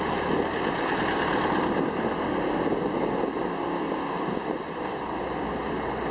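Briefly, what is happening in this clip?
Jeepney on the move in town traffic, heard from aboard: a steady mix of engine noise and road noise.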